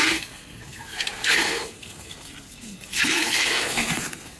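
Milk squirting from hand-milking into a metal pail already holding milk. Three hissing spurts about a second and a half apart, the last one the longest.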